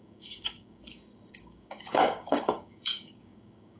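Trading cards in plastic sleeves or holders being handled and swapped: a few short plastic clicks and rustles, the loudest about two seconds in.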